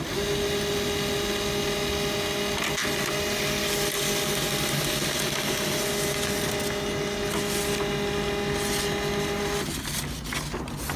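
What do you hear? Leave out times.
HP LaserJet M15w laser printer printing a configuration page.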